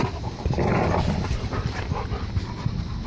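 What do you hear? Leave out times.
Two Airedale terriers play-fighting.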